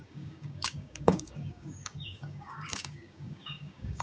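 Small scissors snipping and clicking as insulation is stripped from a thin light-string wire: a few sharp clicks, the loudest about a second in.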